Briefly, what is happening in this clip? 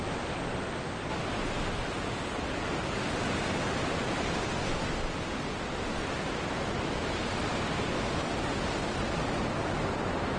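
Ocean surf crashing against the rocks at the foot of sea cliffs, a steady roar, mixed with wind gusting across the microphone.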